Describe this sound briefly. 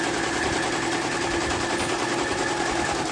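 Electric sewing machine running at a steady speed.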